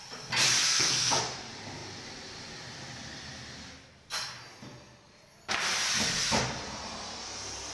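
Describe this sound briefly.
Pneumatic screen-printing machine cycling: two loud hisses of compressed air as its air cylinders work, each fading into a longer, softer hiss, with sharp mechanical knocks between them.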